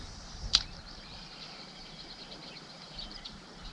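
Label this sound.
birds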